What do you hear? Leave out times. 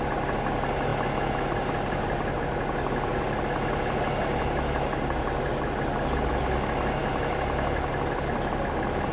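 Double-decker bus's diesel engine running steadily, heard from inside the passenger cabin, with a few light rattles.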